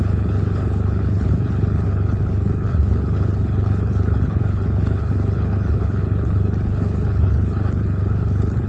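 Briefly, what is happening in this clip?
Heavy rain and wind heard from inside a car cabin: a steady hiss of rain on the roof and windshield over a low, steady rumble.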